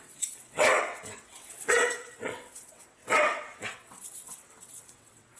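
Poodle barking at a cat: three loud, sharp barks about a second apart, with a couple of softer barks among them.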